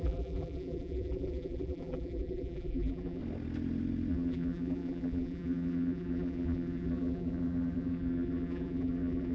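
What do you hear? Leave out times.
Engine of a 2018 BMW S1000R inline-four with a full Akrapovic exhaust, heard from the rider's seat.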